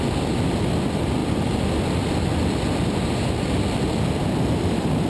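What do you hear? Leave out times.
Steady, loud wind rushing and buffeting over the microphone of a camera mounted on a hang glider's wing in flight.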